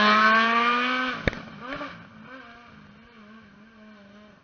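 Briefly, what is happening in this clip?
Rally car approaching and passing at speed.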